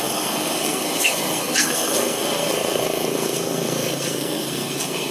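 Outdoor background ambience: a steady hiss with a faint low hum coming in about halfway, and two short, sharp high chirps or clicks between a half and one and a half seconds in.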